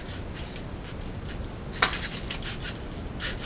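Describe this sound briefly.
LEGO Mindstorms NXT robot motors whirring in short bursts, some rising in pitch as they start, as the machine turns and flips a Rubik's cube. Short clicks and plastic knocks from the cube and gears come between the bursts.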